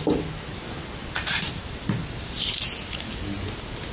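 Fingers handling food on a serving tray: a sharp knock right at the start and a smaller one just after, then a few faint, soft squishing and rustling sounds.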